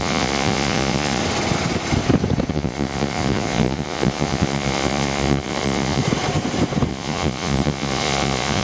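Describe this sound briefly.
Harley-Davidson FLHTC Electra Glide Classic's V-twin engine running while the bike is ridden, heard from on board, with rushing wind and road noise; its pitch rises and falls gently with road speed.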